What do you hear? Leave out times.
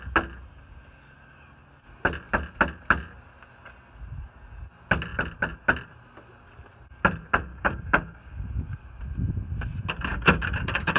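Knocking on a front door.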